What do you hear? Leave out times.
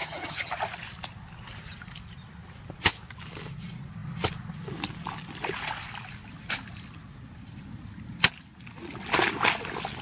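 Splashing and sloshing in shallow muddy water as a person wades and works in it with hands and a hoe, with scattered sharp slaps and knocks.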